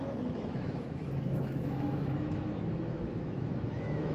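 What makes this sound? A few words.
race car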